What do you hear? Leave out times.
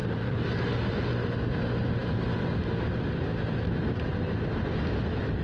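Small motor scooter running at a steady cruising speed, its engine hum even throughout, mixed with road and wind noise.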